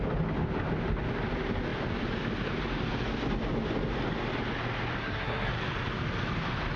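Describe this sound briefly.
Water spray and soft cloth brushes of a Ryko SoftGloss XS 2 automatic car wash beating against an SUV's windshield and body, heard from inside the cabin as a steady rain-like rush over a low hum.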